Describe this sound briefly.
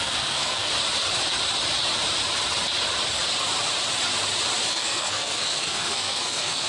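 Aluminium scrap X-ray sorting line running: a steady, dense machinery noise of conveyors and scrap pieces moving through the sorter.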